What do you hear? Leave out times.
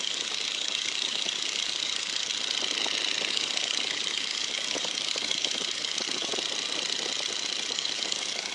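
Boeing N2S-3 Stearman's Continental R-670 seven-cylinder radial engine running steadily at climb power, with air rushing past the open cockpit.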